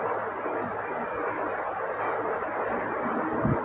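A steady rushing noise with no voice in it, even in level throughout.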